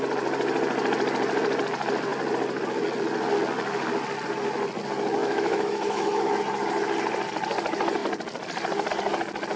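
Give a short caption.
Propeller aircraft's piston engine running steadily at an even pitch, close by.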